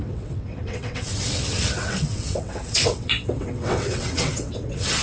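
A person eating with his hand close to the microphone: two hissing breaths drawn through the mouth, with a couple of sharp mouth clicks between them.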